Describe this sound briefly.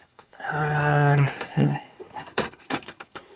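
Scattered clicks and crackles as a Zenith Royal 1000 Trans-Oceanic transistor radio is connected to its power supply and switched on.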